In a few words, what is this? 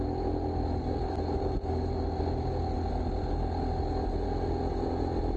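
scooter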